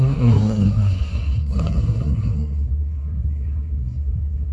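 A sleeping dog snoring: two snores in a row, the first about a second and a half long, the second shorter, over a steady low hum.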